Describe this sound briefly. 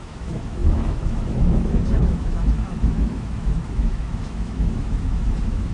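Rain falling with thunder rumbling.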